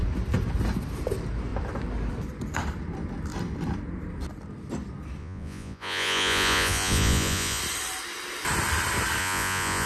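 A few faint taps and knocks of hands handling a metal casting pot, then, about five and a half seconds in, a power grinding wheel starts grinding metal with a steady, even hiss, breaking off briefly near the end before running on.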